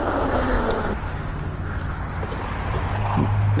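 Riding noise from an electric pit bike on a dirt road: a steady rush of wind on the camera and knobby tyres rolling over dirt, with a steady low hum coming in about three seconds in as the bike pulls up.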